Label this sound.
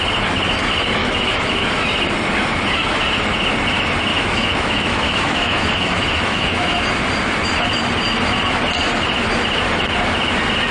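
insects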